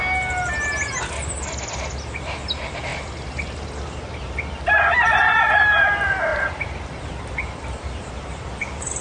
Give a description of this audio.
Suburban farm with a warm climate of around 20 degrees Celsius, Peñitas village in the municipality of Puente Nacional, Santander, Colombia. With abundant flora and fauna, national road Bogota- Bucaramanga, with transit to the Atlantic coast being a life of heavy traffic and airway. There are domestic animals because it is a populated environment.